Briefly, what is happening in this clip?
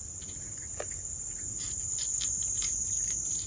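Cat eating dry kibble from a dish: faint, scattered crunches and clicks, over a steady high-pitched hiss.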